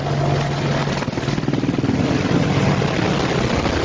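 Helicopter engine and rotor noise. A steady low hum gives way about a second in to a fast, rough chopping.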